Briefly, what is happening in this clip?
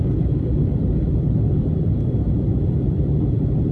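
Steady, deep roar of a jet airliner's engines and rushing air, heard from inside the passenger cabin in flight.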